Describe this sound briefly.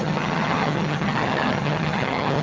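Loaded container wagons of a long freight train rolling past at speed, their wheels clacking over the rail joints in a rapid, steady rhythm.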